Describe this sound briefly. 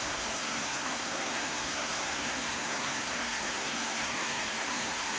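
Waterfall pouring into a rocky plunge pool.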